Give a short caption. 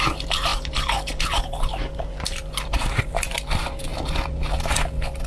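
Close crunching and chewing of crushed ice, bite after bite in dense, crackly crunches.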